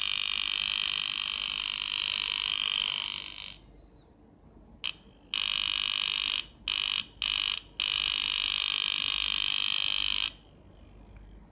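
A 7400 NAND-gate oscillator circuit sounding a steady, high-pitched alarm tone through a small speaker. The tone sounds for about four seconds and cuts off. It then comes back in a few short stuttering bursts and a longer stretch before stopping about a second before the end.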